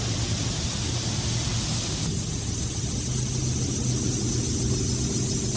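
Steady low rumble of distant road traffic, with an even hiss over it.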